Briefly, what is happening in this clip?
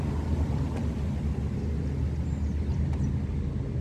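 Outdoor background noise: a steady low rumble.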